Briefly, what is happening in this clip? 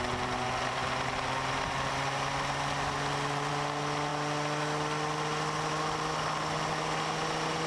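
Bambino go-kart's small two-stroke engine heard from its onboard camera, running at steady revs down the straights.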